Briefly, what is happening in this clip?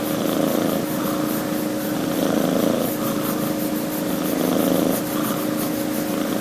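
A ginger kitten purring faintly as it sleeps.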